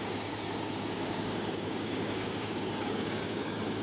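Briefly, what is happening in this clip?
Mahindra 475 tractor engine running under load as it belt-drives a chaff cutter, whose pulleys whirr and blades chop dry fodder stalks. The mechanical noise is loud and steady throughout.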